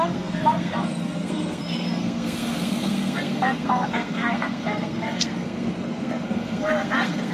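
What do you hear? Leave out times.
A city bus in motion heard from inside the passenger cabin: a steady low drone of engine and road noise that holds even throughout, with brief snatches of voices over it.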